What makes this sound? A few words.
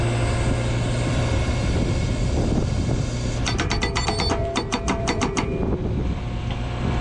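skid steer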